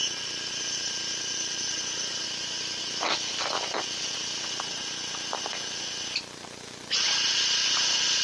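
Powered surgical drill turning a cannulated reamer into the femur to cut the ACL graft tunnel, running steadily with a high-pitched whine. It cuts out for under a second about six seconds in, then starts again. A few faint clicks come between two and a half and three and a half seconds in.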